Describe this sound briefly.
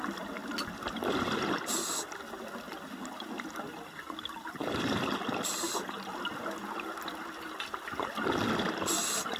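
Underwater scuba breathing: regulator exhaust bubbles gurgling.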